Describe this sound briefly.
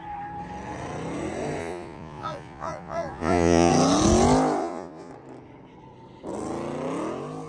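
Cars spinning donuts with tyres squealing, engines revving up and down over and over.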